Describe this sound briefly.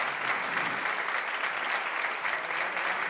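Audience applauding.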